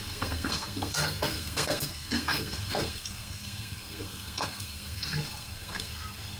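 Kitchen utensils clicking and knocking: a quick run of sharp clicks in the first three seconds, one more a little later and a louder knock at the very end. Underneath, a faint sizzle of masala frying in oil in a wok.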